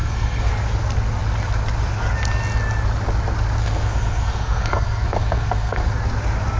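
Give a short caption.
A steady low outdoor rumble.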